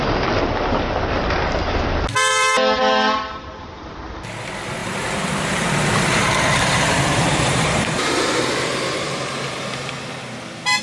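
Vehicle horns honking: a horn blast at the start, another horn about two seconds in, and two short toots near the end. In between, a passing vehicle's engine and tyre noise swells and fades.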